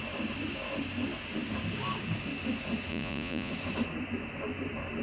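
Prusa i3 MK3S+ 3D printer printing small parts: its stepper motors whirring in quick, shifting tones over the steady hiss of its cooling fans.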